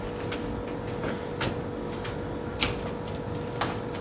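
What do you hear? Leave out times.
Scattered light knocks, taps and clicks of stage props being handled and shifted, with a steady faint hum underneath.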